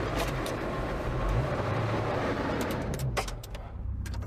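Engine and road noise inside a moving Ford Mustang's cabin, the engine pitch shifting, which falls away about three seconds in as the car slows to a stop, followed by several sharp clicks and knocks.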